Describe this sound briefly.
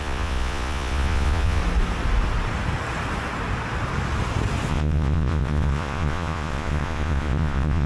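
Steady low rumble of a car driving on city streets, engine and tyre noise.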